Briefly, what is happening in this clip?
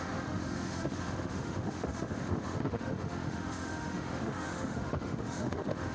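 Hazara Express passenger train running on the rails: a steady rumble with scattered short clatters and clicks.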